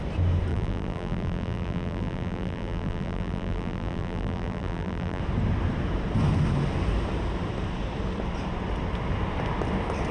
Prinsessegracht, Den Haag, Pays-Bas - Ambience in the street
In the street in front of Royal Academy of Art, Zoom H3-VR